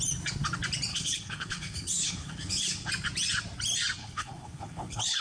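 Long-tailed macaque calling during mating: a quick run of short, high squeaks, then five shrill screeches that each fall in pitch.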